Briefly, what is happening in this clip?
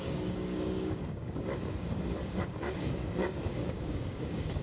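Cafe racer motorcycle engine running under way, its pitch rising several times as the throttle is opened, over steady wind and road rush.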